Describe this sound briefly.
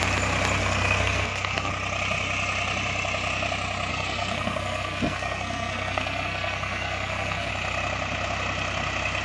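A large tractor's engine running steadily, a low even hum with a pulsing undertone.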